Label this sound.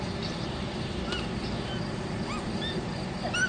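animal call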